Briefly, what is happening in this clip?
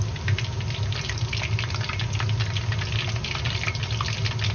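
Food sizzling and crackling in a hot pan, with a steady low hum underneath.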